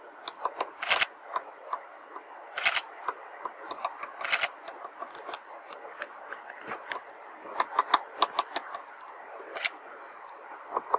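Woodpecker pecking at a branch: irregular sharp taps of its bill on the wood, coming in small clusters with short pauses, a few strikes much louder than the rest.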